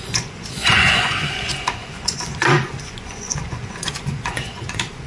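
Handling noises of a lead being fitted to the positive terminal of a fire alarm panel's backup battery: light ticks, a brief rustling scrape about half a second in, and one sharp click near the middle.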